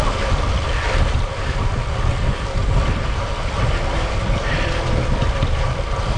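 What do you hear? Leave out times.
Wind buffeting the microphone of a camera on a moving bicycle: a steady, heavy low rumble.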